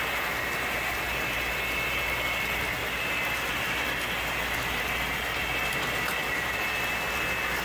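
Model train locomotives running on a layout's track: a steady whir of small motors and wheels on rail, with a faint high whine and a few light clicks about six seconds in.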